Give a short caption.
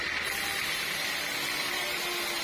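Band sawmill running and sawing a teak log into boards: a steady high-pitched tone of the blade cutting through the wood over the noise of the machine.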